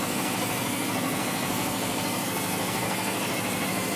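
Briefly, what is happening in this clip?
Tongfeng single-cylinder diesel engine running steadily at a constant speed, driving a home-built generator set's 20 kW dynamo.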